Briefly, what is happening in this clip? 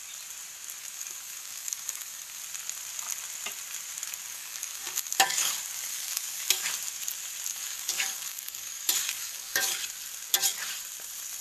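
Fried noodles sizzling in a hot wok, with a slotted metal spatula scraping and knocking against the pan again and again as they are tossed.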